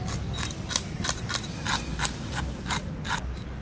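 Knife scraping the scales off a large raw hilsa fish, in short rasping strokes about three a second.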